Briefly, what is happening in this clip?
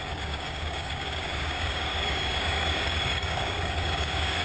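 Tiger Moth biplane's engine running steadily in flight, with wind rushing past a wing-mounted camera.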